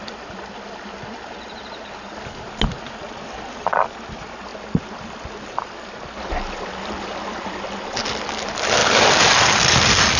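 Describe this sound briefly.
Kitchen knife cutting a sweet potato on a wooden cutting board: about a dozen sharp, separate knocks at uneven intervals.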